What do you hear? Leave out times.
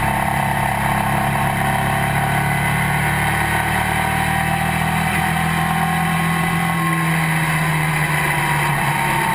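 Legends race car's motorcycle-based engine heard from inside the cockpit, running steadily at speed.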